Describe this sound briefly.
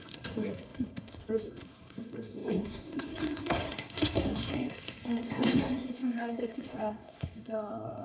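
A plastic bag of salad leaves being opened and handled, with crinkling, clicks and light knocks on the counter.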